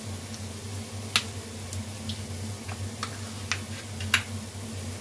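Hot oil in a wok crackling, with scattered sharp pops and ticks as rice-flour batter strands fry in it, loudest about one and four seconds in, over a steady low hum.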